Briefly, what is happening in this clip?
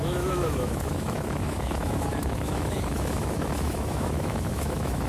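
Engine of a small outrigger boat running steadily under way, with wind buffeting the microphone and water rushing past the hull.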